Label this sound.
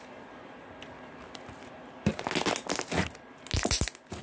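slime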